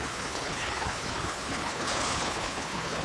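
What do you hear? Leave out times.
Steady rushing outdoor background noise with no distinct mechanical sound.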